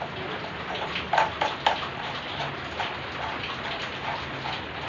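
Plastic and wire parts of a wall fan being handled and pressed together by hand: scattered light clicks and rattles, with two sharper knocks about one and a half and two seconds in, over a steady hiss.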